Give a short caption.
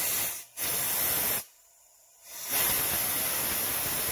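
Compressed air from a blow gun hissing through a turbocharger and its exhaust manifold, spinning the compressor wheel, to show air escaping at the manifold joint. Three long blasts, each cut off sharply.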